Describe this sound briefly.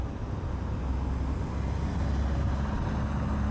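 Street traffic.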